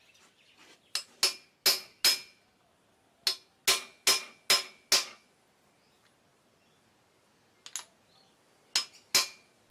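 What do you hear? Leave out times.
Welsh (core) plugs being hammered into the cast-iron block of a Holden Ecotec V6. Sharp metallic strikes that ring briefly come in runs of four or five, with pauses between runs.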